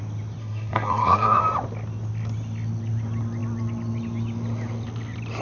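A single drawn-out animal call lasting about a second, starting about half a second in, over a faint steady low hum, with faint chirps and a short click near the end.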